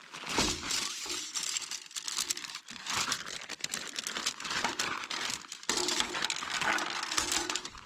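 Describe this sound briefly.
Nylon tent fabric and stuff sacks rustling and crinkling in uneven bursts as they are handled and unpacked, with a couple of brief pauses.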